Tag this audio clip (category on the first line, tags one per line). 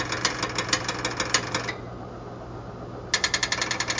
Sound effects > Objects / House appliances
heat
kitchen
metal
range
stove
stovetop
stress